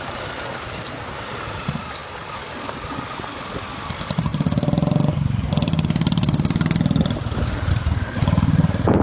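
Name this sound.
motorcycle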